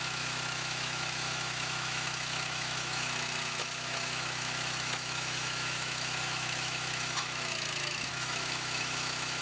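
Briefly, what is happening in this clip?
A log splitter's small gasoline engine, just pull-started, runs steadily.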